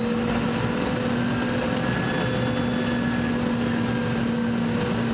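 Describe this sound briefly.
Inside a Boeing 717 cabin on approach: its rear-mounted Rolls-Royce BR715 turbofans and the airflow make a steady, loud drone with humming tones.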